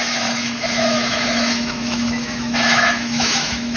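Clear plastic packets of seal rings crinkling as they are handled and turned over, over a steady low hum.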